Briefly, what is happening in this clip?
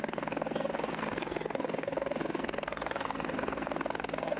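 A helicopter running steadily, its rotor and engine a continuous drone with a few steady low tones.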